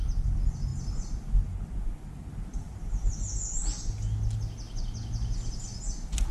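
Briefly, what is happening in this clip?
Songbirds singing: several rapid trilled runs of high notes.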